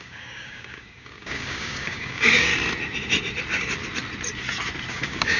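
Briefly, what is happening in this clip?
A man's heavy, fast panting breaths with stifled, breathy laughter: a bowhunter's adrenaline after his shot.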